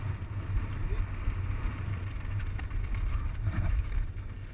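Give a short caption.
Wind buffeting the microphone as a mountain bike rides fast down a rough dirt and gravel trail, with the hiss of rolling tyres and scattered knocks and rattles from the bike over bumps.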